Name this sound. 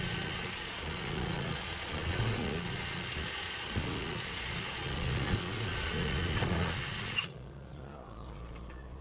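power drill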